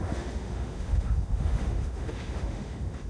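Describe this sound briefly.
Wind rumbling on the microphone outdoors.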